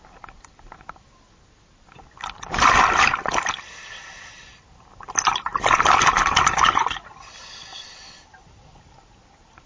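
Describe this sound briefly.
Scuba diver breathing through a regulator underwater.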